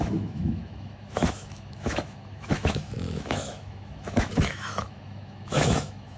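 A small dog growling in short bursts, about half a dozen times.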